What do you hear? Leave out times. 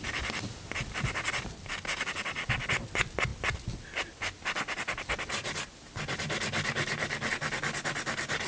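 Nail file rasping against natural fingernails in back-and-forth strokes.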